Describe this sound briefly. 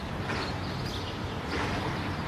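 Outdoor city ambience.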